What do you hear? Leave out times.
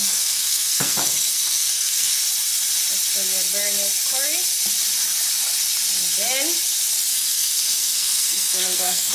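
Curry-seasoned goat meat browning in a hot pot, a steady loud sizzle, with a few sharp knocks of a spoon against the pot as it is stirred.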